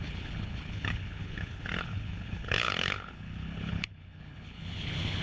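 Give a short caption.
2008 Yamaha YZ450F's single-cylinder four-stroke engine running under way, its pitch rising several times as it accelerates.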